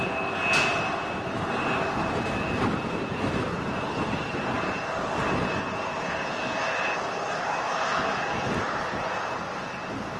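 Antonov An-124 Ruslan's four Progress D-18T turbofan engines in flight after take-off: steady jet noise with a high whine held on one pitch, easing a little near the end.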